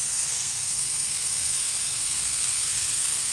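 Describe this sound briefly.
A steady, high-pitched insect chorus buzzing in a summer reed bed, over a soft hiss.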